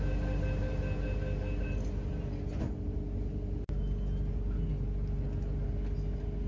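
Steady running noise inside a moving vehicle's cabin: a low rumble with steady humming and whining tones, broken by a brief dropout about three and a half seconds in.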